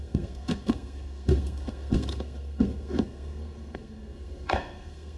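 Wooden mallet knocking down on whole black peppercorns on a plastic cutting board to crack them: about nine irregular sharp knocks and taps. A steady low hum runs underneath and stops near the end.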